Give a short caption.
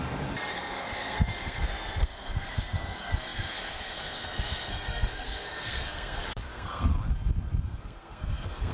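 Delta Boeing 737 jet on take-off and climb-out: its CFM56 turbofans give a steady jet roar with a high whine over it.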